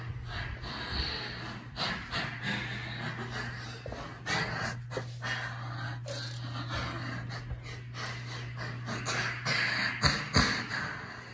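A person breathing close to the microphone, mixed with phone-handling rustle and short clicks, over a steady low hum that stops near the end.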